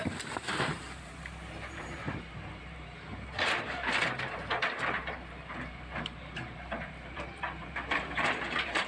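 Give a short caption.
Hydraulic excavator's diesel engine running steadily as its bucket breaks down brick and concrete-block walls, with several crashes of falling masonry. Men's voices and shouts come and go over it.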